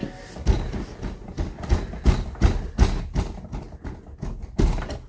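A quick run of dull knocks, about two or three a second, stopping about four and a half seconds in.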